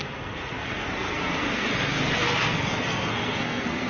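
Road traffic on a city street: a passing vehicle's engine and tyre noise swells to its loudest about halfway through, then eases off.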